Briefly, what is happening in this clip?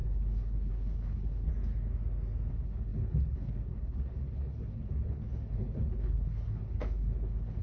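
Interior noise of an ES2G 'Lastochka' (Siemens Desiro RUS) electric multiple unit in motion: a steady low rumble inside the passenger car, with scattered faint clicks.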